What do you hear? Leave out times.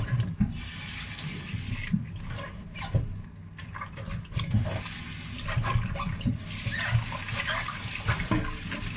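Hands squeezing and rubbing soaked mushrooms in a stainless steel bowl of water, with repeated wet splashes and squelches.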